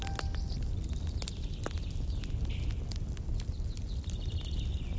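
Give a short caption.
Campfire crackling: irregular sharp pops and snaps over a steady low rumble.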